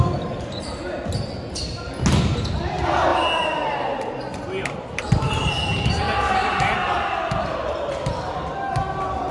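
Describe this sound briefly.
Volleyball rallies in a large, echoing gym: several sharp smacks of the ball being hit.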